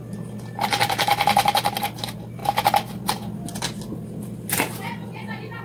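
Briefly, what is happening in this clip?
Wooden stirring stick scraping and clicking against a plastic cup while glitter is mixed into epoxy resin, in quick runs of rapid ticks.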